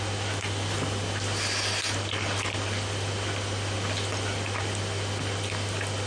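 Biting into a frozen matcha ice cream bar: a crackling crunch about two seconds in ends in a sharp snap, followed by small wet mouth clicks while chewing. A steady low hum runs underneath.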